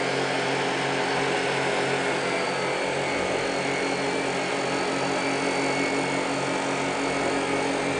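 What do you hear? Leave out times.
Tineco Pure One S12 cordless stick vacuum running steadily, its 450-watt motor giving an even whine with its power-brush head on a wood floor.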